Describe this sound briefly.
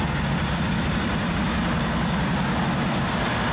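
BNSF diesel locomotives rumbling as they approach at slow speed.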